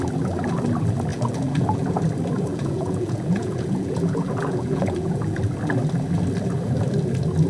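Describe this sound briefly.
Water sounds picked up underwater near the surface.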